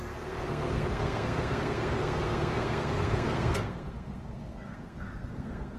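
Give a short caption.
Carrier 2-ton heat pump outdoor unit running with its compressor hum and condenser fan.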